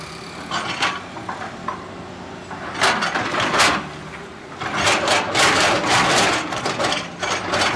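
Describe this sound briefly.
Hitachi hydraulic excavator's diesel engine running steadily.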